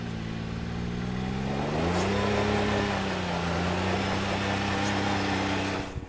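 Can-Am Maverick X3 Turbo RR side-by-side's turbocharged three-cylinder engine pulling under light throttle up a sandy climb. Its pitch rises about one and a half seconds in, then holds steady. Near the end a louder rough noise takes over.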